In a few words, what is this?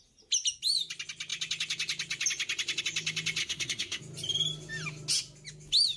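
long-tailed shrike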